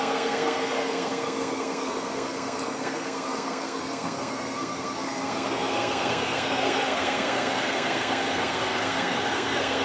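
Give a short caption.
Horizontal boring mill running with a drill turning in its spindle: a steady hum.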